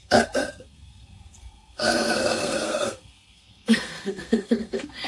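A woman burps once, long and loud, about one and a half seconds in, the belch held for over a second. A shorter sharp sound comes just before half a second in, and softer broken sounds follow near the end.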